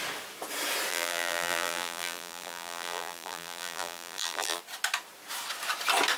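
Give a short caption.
Plastic housing of a Vorwerk VR100 robot vacuum being handled and turned over on a table.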